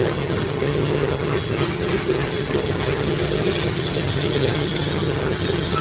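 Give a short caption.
Loaded covered hopper cars of a grain train rolling past at speed: a steady loud rolling of steel wheels on rail, with the clickety-clack of wheels over rail joints.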